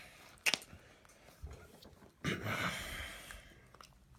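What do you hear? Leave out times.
Close-up handling of a tobacco pipe as the tobacco in the bowl is poked and packed down.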